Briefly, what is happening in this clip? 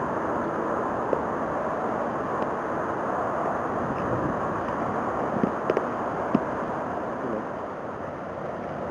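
Steady rushing noise of strong wind outdoors, with a few faint clicks.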